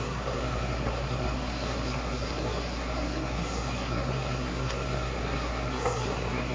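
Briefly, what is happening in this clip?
A steady low hum, with a few faint, short, high chirps now and then.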